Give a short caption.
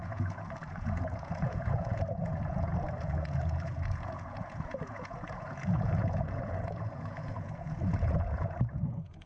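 Scuba diver breathing underwater through a regulator, heard underwater.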